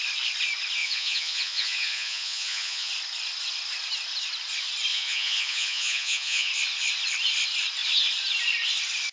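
Forest ambience of many small birds chirping over a steady high insect hum. It cuts in abruptly just after the start and cuts off abruptly near the end.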